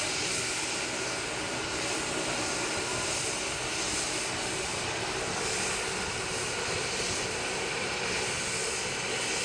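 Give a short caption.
AgustaWestland AW139 medevac helicopter running on the ground, rotors turning: a steady, loud turbine and rotor noise, the engines kept running while a patient is loaded in a hot load.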